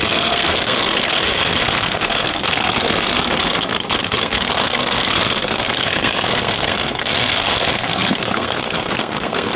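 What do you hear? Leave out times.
Strings of firecrackers going off.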